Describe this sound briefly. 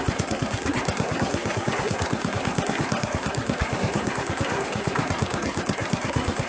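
Wheel Horse Raider 10 garden tractor engine running steadily as the tractor drives across a lawn, with a fast, even chug of firing pulses.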